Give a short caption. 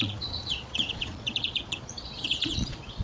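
Small songbirds chirping in quick repeated series.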